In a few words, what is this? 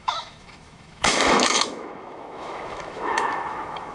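shotgun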